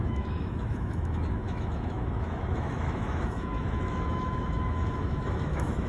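Freight train cars rolling slowly toward the camera with a steady low rumble, and a faint thin squeal a few seconds in.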